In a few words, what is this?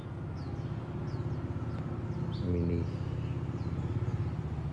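bird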